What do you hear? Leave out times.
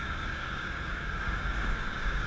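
Riding a Yamaha Mio Classico scooter through city traffic: steady low wind and road rumble with the scooter running underneath.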